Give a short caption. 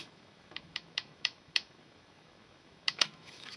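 Light clicks and taps of small plastic and metal parts being handled while metal washers are glued onto a PC fan's blades: a run of about five quick clicks, two more a little later.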